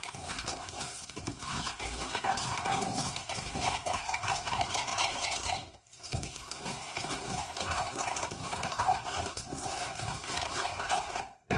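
Wooden spatula stirring and scraping wet sugar around a small stainless-steel saucepan, a continuous irregular gritty scrape against the metal, with a brief break about halfway.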